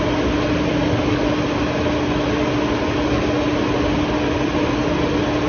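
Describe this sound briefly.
Steady motor hum from a running machine, with one constant low tone and no change in level.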